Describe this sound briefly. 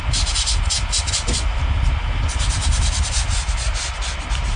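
Charcoal scrubbed back and forth on drawing paper in quick strokes, coming in spells with short pauses, laying down an even layer of shading. A low rumble runs underneath.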